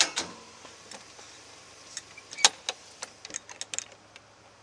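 A series of sharp clicks and knocks: two close together near the start, the loudest about two and a half seconds in, then a quick run of lighter ticks.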